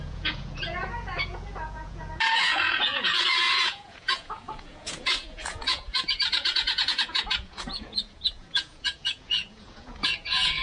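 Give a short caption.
Chickens clucking in short, repeated notes.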